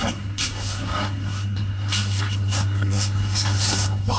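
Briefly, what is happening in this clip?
Metal shovel blade scraping and scooping into a heap of dry, powdery earth, in repeated irregular strokes over a steady low hum.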